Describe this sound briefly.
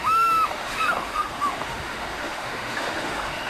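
Bald eagle calling in three runs of quick, high, piping chirps, over steady wind and water hiss.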